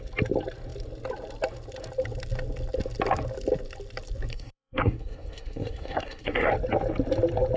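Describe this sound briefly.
Muffled underwater sound picked up by a diver's camera: water rushing and gurgling around the housing, with scattered small clicks and knocks.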